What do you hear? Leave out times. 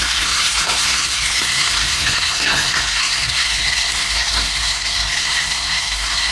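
Perch fillets sizzling steadily in butter in a frying pan, with light scrapes and taps of a wooden spatula moving the fillets.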